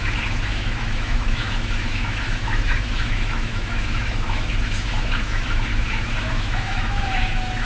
Lachania, Rhodos, Griechenland - Lahania, Rhodos, at night
Soundscape of Lahania village at 04:30 in the morning. Still dark, no sign of the dawn. Calm, no wind. Every now and then distant dogs, then all at once a distant aeroplane, cocks start crowing, a Scops Owl and some dogs join in. After a while all calms down again. Binaural recording. Artificial head microphone set up on the terasse. Microphone facing south east. Recorded with a Sound Devices 702 field recorder and a modified Crown - SASS setup incorporating two Sennheiser mkh 20 microphones.
Περιφέρεια Νοτίου Αιγαίου, Αποκεντρωμένη Διοίκηση Αιγαίου, Ελλάς, 23 October 2021